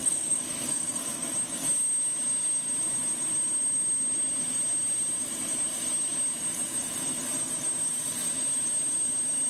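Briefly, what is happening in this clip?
Small turbine helicopter idling on the pad with its main rotor turning, during start-up before take-off.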